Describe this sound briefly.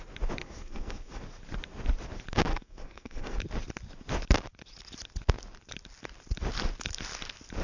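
A cat's footsteps crunching on gravel and dry grass, picked up by a GoPro worn on its body, with irregular knocks and rubbing as its fur brushes the camera.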